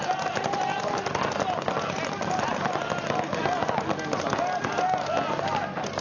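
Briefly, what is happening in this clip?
Paintball markers firing in rapid, continuous strings, several guns at once, with voices shouting over the shooting.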